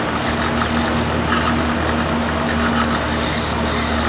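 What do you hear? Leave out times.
Small RC servos of a pan-tilt camera mount whirring in short, irregular bursts as the camera head is panned and tilted, over a steady low hum.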